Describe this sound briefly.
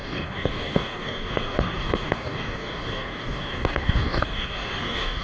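Choppy sea water splashing and slapping against a waterproof action camera riding low on a kitesurfer, over wind rumble on the microphone.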